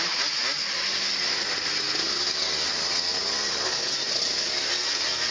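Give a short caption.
Go-kart engines revving up and down over and over as the karts drift through the corners. The pitch climbs and drops with each burst of throttle.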